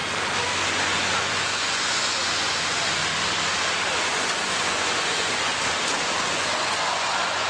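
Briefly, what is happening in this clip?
Engines of several combine harvesters running steadily as the machines move around a dirt arena, with a low hum under a constant hiss of noise and no clear crashes.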